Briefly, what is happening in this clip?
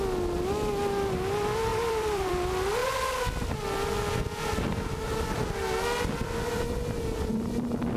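Six Tiger MN1806 2300kv brushless motors spinning GemFan 5x3 two-blade props on a mini hexacopter, picked up by its onboard GoPro: a buzzing whine that wavers in pitch with throttle over heavy wind rush on the microphone.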